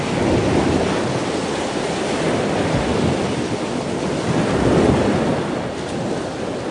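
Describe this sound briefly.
Atlantic surf breaking.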